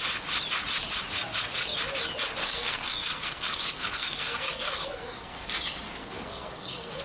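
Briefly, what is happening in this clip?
A screwdriver backing out two Phillips screws from the metal diaphragm plate of a vintage Sprayit airbrush compressor, with two long runs of rapid clicking, one for each screw.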